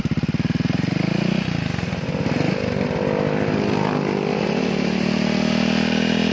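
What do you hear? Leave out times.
Yamaha XMAX 250's single-cylinder four-stroke engine running through an aftermarket exhaust that has been refitted with a new, smaller baffle in place of the old water-pipe one.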